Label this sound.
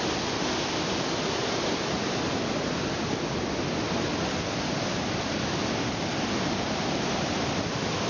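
waterfall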